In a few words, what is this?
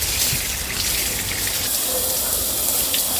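garden hose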